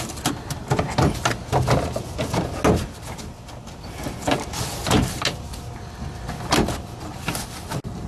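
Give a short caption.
A Mitsubishi rear door trim panel being pried off the door: a scattered series of sharp plastic snaps and knocks.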